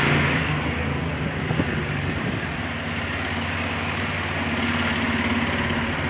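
Engine of a slow-moving vehicle running steadily, a low even hum, with street traffic around it.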